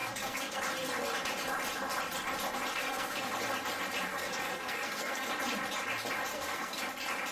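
Audience applause: many hands clapping, rising quickly right at the start and then holding loud and steady.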